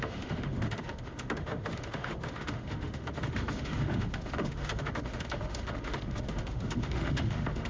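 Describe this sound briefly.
Rain falling, with a dense patter of drops striking a surface close by, over a steady low rumble.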